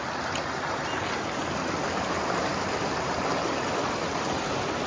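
Creek water rushing steadily over rocks and small cascades.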